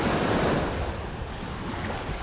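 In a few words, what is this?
waves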